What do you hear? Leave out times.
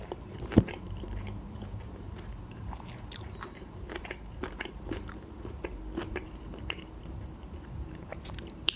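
Close-miked chewing of sushi rolls: soft crunches and many irregular wet mouth clicks and smacks.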